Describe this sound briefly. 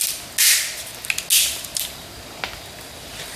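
A slender green pole cracking and splintering as it is bent over and broken by hand.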